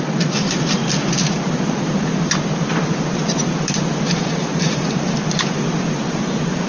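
Scattered small clicks and ticks from straight pins and a small pin box being handled while pins are picked from a coated seat; a close pair of sharp clicks about three and a half seconds in is the loudest.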